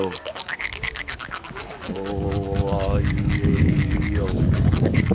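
A man voicing long, buzzy held vowel tones through a small call or kazoo held to his lips. There are two held notes, each sliding in pitch as it ends, the second starting about two seconds in. A rough noise builds beneath the second note toward the end.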